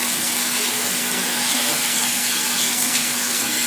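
Kitchen tap running in a steady hiss, over a faint steady low hum.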